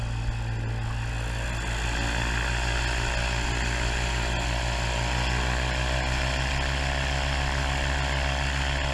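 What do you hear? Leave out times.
RAF 2000 GTX SE gyroplane's engine and pusher propeller running, heard from the cockpit.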